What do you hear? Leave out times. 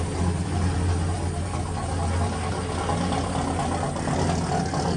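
A pickup truck's engine running and pulling away, with several abrupt changes in the sound.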